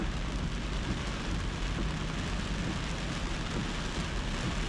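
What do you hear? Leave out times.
Heavy thunderstorm rain hitting a moving car, a steady hiss of rain and wet-road tyre spray over a low road rumble.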